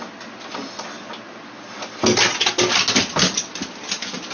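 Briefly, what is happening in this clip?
A puppy's paws and claws clattering down stair steps.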